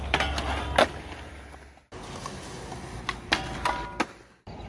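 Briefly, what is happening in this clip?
Skateboard wheels rolling on smooth concrete, with sharp pops and landing clacks and the metallic ring of the board sliding along a steel handrail. The sound breaks off and restarts abruptly a few times.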